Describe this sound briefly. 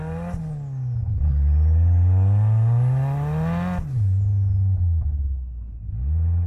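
Mitsubishi Lancer Evolution X's turbocharged 2.0-litre four-cylinder engine, tuned to about 500 hp, heard from inside the car, revving up and dropping back many times as it is driven through corners in low gears. Several long pulls climb steeply before the revs fall away sharply, with a thin whine that rises and falls with the engine.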